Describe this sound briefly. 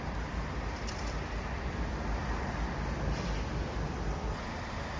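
Street traffic with trams and motor vehicles passing.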